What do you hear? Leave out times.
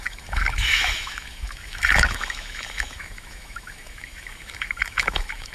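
Seawater lapping and sloshing against a waterproof action camera bobbing at the surface.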